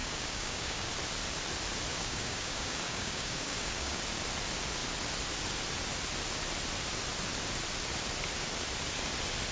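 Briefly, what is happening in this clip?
Steady hiss of the recording's background noise, with no speech.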